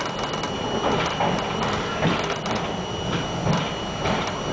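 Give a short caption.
R42 subway car running through a tunnel.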